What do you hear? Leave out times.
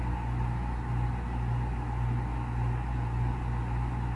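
Steady low hum with an even hiss, with no clicks or knocks over it: constant background noise of the room. The snake swallowing the mouse makes no sound that can be heard.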